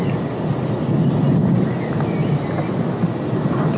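Outdoor ambience on an open golf course: a steady low rumble with no distinct events.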